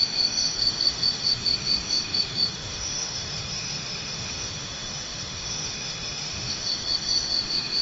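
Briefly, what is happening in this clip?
Crickets chirping.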